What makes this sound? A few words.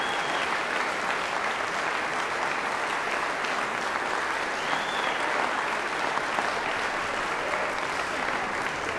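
audience applause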